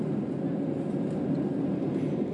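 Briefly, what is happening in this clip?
Steady, loud cabin noise of an Airbus A320-family airliner climbing out after takeoff: engine and airflow noise heard from inside the cabin.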